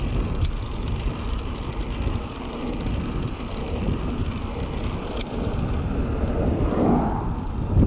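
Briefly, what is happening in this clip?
Wind buffeting the action camera's microphone during a bicycle descent, with steady rumble from tyres on the asphalt.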